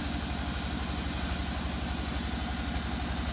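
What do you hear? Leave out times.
Band sawmill's drive engine running steadily at idle, with no log being cut.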